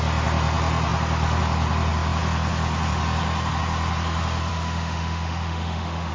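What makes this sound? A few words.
bus engine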